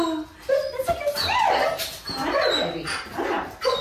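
A young liver shepherd whining and yipping in a string of high calls that rise and fall in pitch, the excited noises of a highly energetic, playful dog.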